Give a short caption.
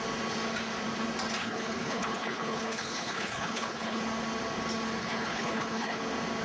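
Wool bale sorting machinery running: a steady hum from the electric motors and powered roller conveyors, with scattered light clanks and knocks as bales move along.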